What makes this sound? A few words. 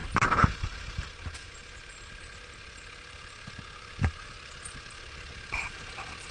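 tractor engine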